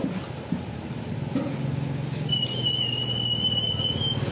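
Low engine rumble of vehicle traffic. About halfway through, a steady high-pitched squeal sets in and holds for a few seconds.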